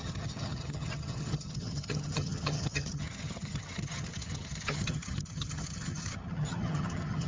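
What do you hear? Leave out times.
Stick (arc) welding.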